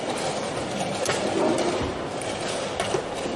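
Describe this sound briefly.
Blitz chess moves.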